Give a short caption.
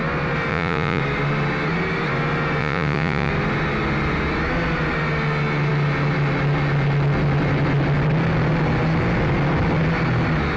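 Syma X5C quadcopter's small electric motors and propellers whining loudly.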